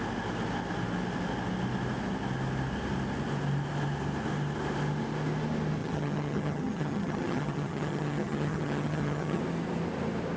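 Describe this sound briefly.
CrossCountry Voyager diesel multiple unit departing, its underfloor Cummins diesel engines running under power as the carriages pass, with a steady loud drone.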